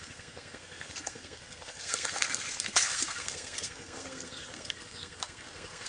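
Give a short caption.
Pond water splashing and sloshing in bursts as a bamboo basket of potatoes is dipped and swirled in it for washing.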